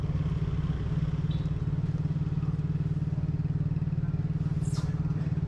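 An engine idling steadily, with a fast, even pulse. A short scrape comes about four and a half seconds in.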